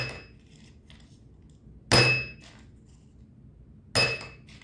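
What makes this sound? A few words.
candy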